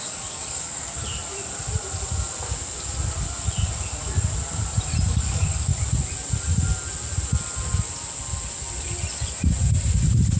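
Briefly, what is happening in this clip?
Insects droning in one steady high-pitched tone.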